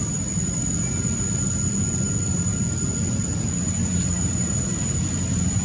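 Steady low rumble of background noise with a constant faint high-pitched whine, and no distinct events.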